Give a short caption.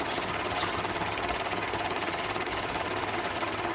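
8mm film projector running, a loud, steady rapid clatter of its film-advance mechanism with a constant hum underneath.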